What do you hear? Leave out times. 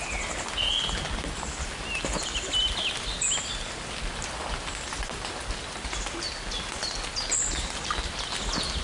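Forest birds chirping and calling.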